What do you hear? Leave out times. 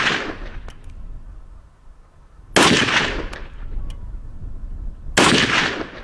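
Soviet SKS semi-automatic rifle firing 7.62×39 rounds.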